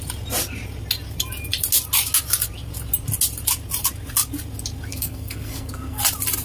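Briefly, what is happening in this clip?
Crisp fuchka (pani puri) shells cracking and crunching as they are poked open, filled from a bowl and bitten, heard as irregular sharp clicks and crackles, some in quick clusters. A low steady hum runs underneath.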